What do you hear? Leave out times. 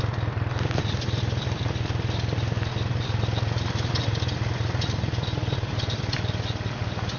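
Motorcycle engine running at steady speed, heard from on the bike, under a constant rush of wind and road noise.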